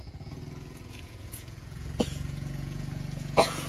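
A small engine running at a steady pulse, growing louder about two seconds in, with a few sharp clinks of spoons or bowls about two seconds in and twice near the end.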